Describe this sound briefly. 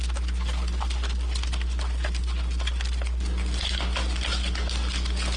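Plastic stretch wrap crinkling faintly with many small crackles as it is pulled off its roll and wound around a glued stack of wood laminations, over a steady low hum.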